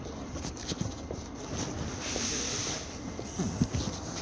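Footsteps on a railway station platform, irregular knocks and scuffs, with a brief hiss about two and a half seconds in.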